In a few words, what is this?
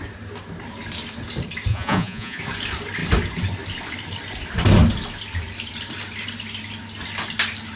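bath tap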